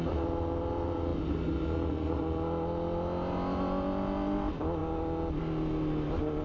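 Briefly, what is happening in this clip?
Honda CBR1000RR-R Fireblade's inline-four engine through an SC Project CRT exhaust.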